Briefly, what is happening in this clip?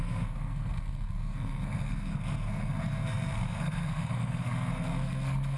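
Honda Gold Wing motorcycle running steadily at road speed, its engine note shifting a little now and then, under a constant rush of wind and road noise.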